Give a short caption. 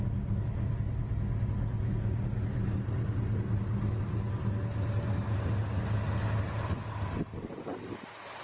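Chevelle's 454 big-block V8 idling steadily with a deep, even exhaust note.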